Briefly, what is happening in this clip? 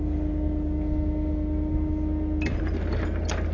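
Bucket truck's hydraulic boom raising the bucket.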